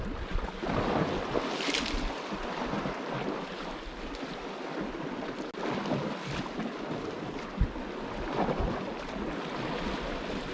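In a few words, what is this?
ocean waves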